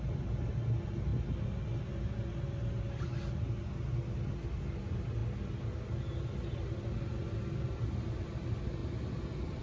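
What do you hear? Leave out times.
A ferry's engine running: a steady low rumble with a constant hum.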